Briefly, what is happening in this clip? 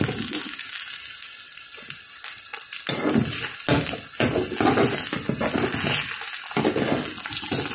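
Eggs frying in butter in a frying pan, sizzling and crackling steadily, with intermittent soft knocks.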